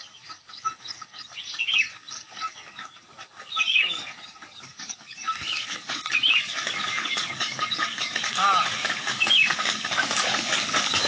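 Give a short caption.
A pair of bullocks hauling a hay-laden cart along an asphalt road: a stream of hoof clops and the cart rolling.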